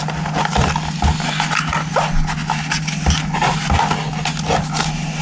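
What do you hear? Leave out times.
A cardboard product box being torn open by hand: irregular ripping and crinkling of card and paper, in fits and starts.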